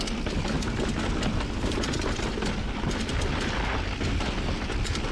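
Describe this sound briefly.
Full-suspension mountain bike descending a dirt trail at speed: a continuous rumble of knobby tyres on dirt and gravel, with the frame and chain clattering over bumps in many sharp knocks. Wind buffets the camera's microphone throughout.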